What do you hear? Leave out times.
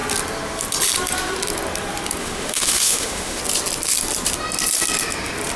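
A Donruss basketball card pack's wrapper being torn open and crinkled by hand, with the cards inside handled, in several short rips and rustles.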